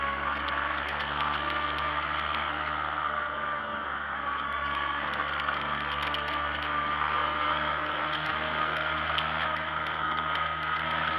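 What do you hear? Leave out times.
Vintage farm tractor's engine running steadily as it travels down the road, with a whine over it that wavers slightly in pitch.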